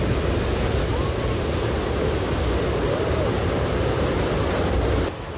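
Ocean surf washing steadily onto a rocky shore, with wind buffeting the microphone. The sound drops abruptly in level about four and a half seconds in.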